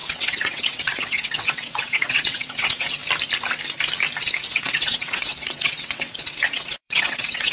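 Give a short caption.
Egg-and-milk-soaked bread slices frying in a pan of hot oil: a steady crackling sizzle of bubbling oil.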